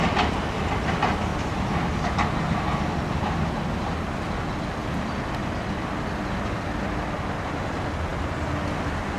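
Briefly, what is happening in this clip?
Melbourne SW6 W class tram running past close by on steel rails, with a low running rumble and scattered clicks from the wheels over the track. The sound fades steadily as the tram moves away down the line.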